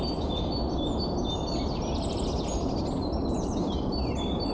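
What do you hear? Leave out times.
Birds chirping and singing.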